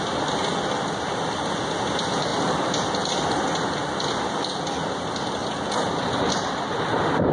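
Heavy thunderstorm rain falling steadily, with single drops ticking close by; a brief sharp sound near the end.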